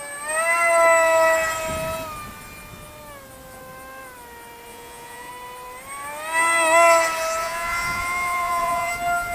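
Electric brushless motor and propeller of a Zeta Z84 flying wing whining in flight, the pitch rising and falling with the throttle: louder about half a second in, sagging lower through the middle, and climbing again around six and a half seconds in. Wind buffets the microphone now and then.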